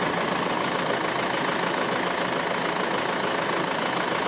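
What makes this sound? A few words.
diesel engine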